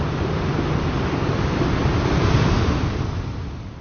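Ocean waves washing: a rushing surf sound that swells to a peak about two and a half seconds in, then fades away near the end.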